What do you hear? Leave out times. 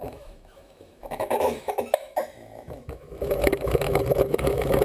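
A toddler's push toy rolling over the floor, its wheels and frame rattling with many quick clicks and knocks.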